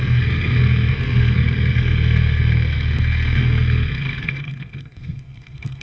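125 cc two-stroke shifter kart engine idling steadily at close range, then shut off about four seconds in. Scattered light ticks and knocks follow.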